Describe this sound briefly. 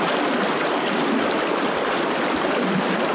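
A stream running steadily, its water rushing and gurgling without letting up.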